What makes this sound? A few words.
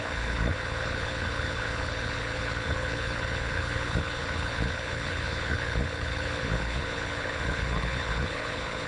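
paramotor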